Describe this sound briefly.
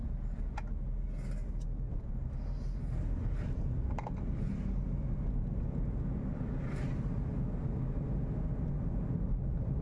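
Steady low road rumble of a vehicle driving along a busy street, with cars and motorcycles briefly swishing past now and then.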